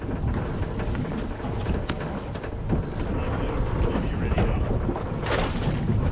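Boat motor running under way, with wind buffeting the microphone in a steady low rumble.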